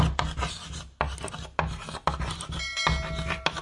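Close-up scratching and rubbing of wax-seal crafting, broken by many small sharp clicks and taps, with a faint ringing tone from about two and a half seconds in.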